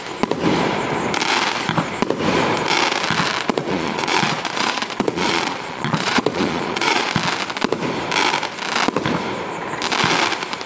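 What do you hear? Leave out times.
Category 4 firework cake firing a continuous sequence of shots of red dahlia and titanium silver chrysanthemum.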